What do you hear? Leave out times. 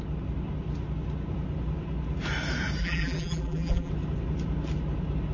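International semi-truck's diesel engine idling, a steady low hum heard from inside the cab.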